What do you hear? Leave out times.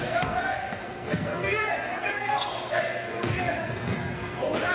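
A basketball being dribbled on a hardwood gym floor, with players and onlookers shouting and calling out, all echoing in the gymnasium.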